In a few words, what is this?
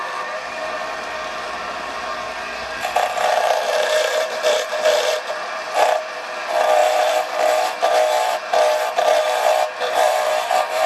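wood lathe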